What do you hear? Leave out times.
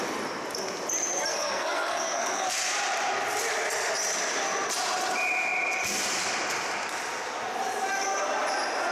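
Live ball hockey play in a large indoor arena: repeated sharp clacks of sticks, ball, floor and boards, mixed with players' indistinct shouts, all echoing in the hall.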